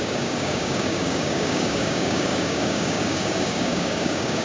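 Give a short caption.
Steady rushing noise of wind and sea on the deck of a cargo ship under way, with a low mechanical rumble underneath.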